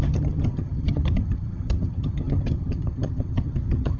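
Typing on a computer keyboard: a run of irregular key clicks, about four or five a second, with one sharper keystroke about two seconds in.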